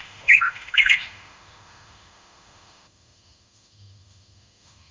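A bird chirping: about four short, sharp chirps in quick succession in the first second or so.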